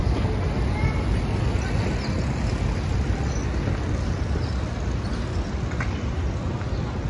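Street ambience heard while walking: a steady low rumble of wind on the microphone, with faint footsteps and a few scattered small clicks.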